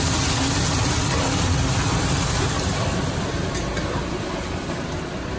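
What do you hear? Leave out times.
Tomatoes and spices frying in oil in a cooking pot as they are stirred, a steady sizzle that slowly dies down.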